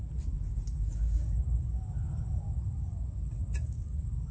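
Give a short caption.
Wind rumbling on the microphone.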